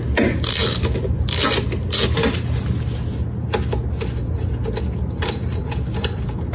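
Irregular metallic clicks and scrapes as a hand works the driveshaft's inner CV joint at the transmission flange, with a steady low hum underneath.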